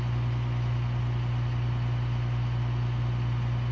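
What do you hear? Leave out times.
Bucket truck engine running to power the Hi-Ranger boom's hydraulics.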